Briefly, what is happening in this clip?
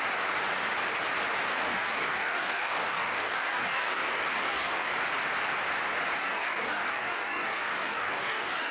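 Concert audience applauding after a choir piece, a dense, even clapping that holds steady for a while.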